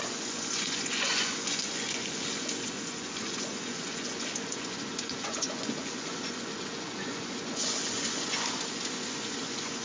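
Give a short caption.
Garlic sizzling in olive oil in the cups of a cast-iron takoyaki pan on an electric heater: ajillo frying steadily with small pops and crackles, over a faint steady hum.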